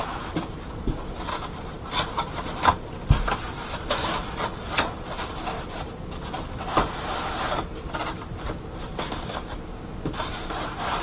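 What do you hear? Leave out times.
Foam-board fuselage and wing plate rubbing and scraping against each other as the fuselage's tabs are pushed into the wing plate's slots, with a few sharp taps along the way.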